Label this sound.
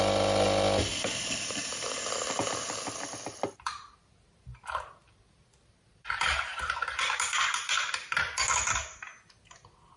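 coffee machine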